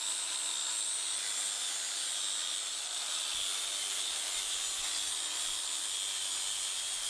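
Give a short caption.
Angle grinder with a flap disc grinding steel, a go-kart axle, running loudly and steadily with a high whine over the grinding hiss.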